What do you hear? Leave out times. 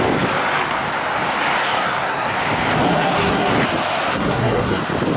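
Strong, gusty storm wind blowing across the microphone, with the wash of choppy water beneath it.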